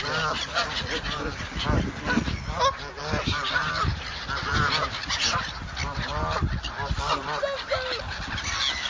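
Canada geese honking, many short overlapping calls one after another.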